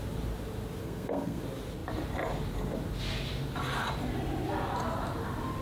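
Light rubbing and handling of wood, with one sharp knock about a second in, then a few small clicks and soft scraping.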